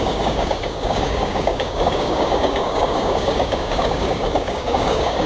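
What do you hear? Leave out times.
Passenger coaches of a train running past close by: a continuous rumble and clatter of wheels on the rails.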